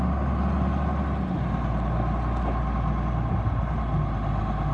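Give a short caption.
1979 John Deere tractor's diesel engine running steadily while the tractor drives and works its front loader.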